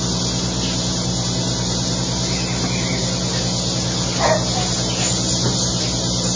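Steady hiss with a low electrical hum from an idle amplified sound system before the backing track starts, with a faint brief chirp about two-thirds of the way through.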